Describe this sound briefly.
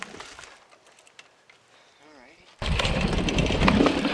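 Mountain bike ridden down a dirt trail and over a wooden kicker ramp.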